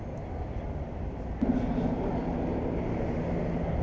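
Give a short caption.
Wind and road noise on a bicycle-mounted action camera riding through city traffic.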